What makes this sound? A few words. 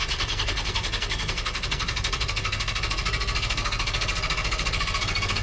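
diesel engine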